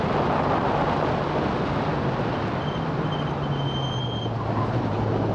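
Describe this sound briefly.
In-car sound of a Classic Clubmans racing car at speed: heavy wind rush over the camera with the engine note underneath.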